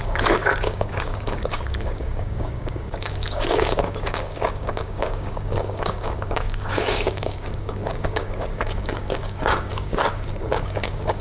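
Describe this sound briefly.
Close-miked eating: wet chewing and biting into spicy chicken curry with rice, with a constant patter of mouth clicks and smacks and a few louder bites.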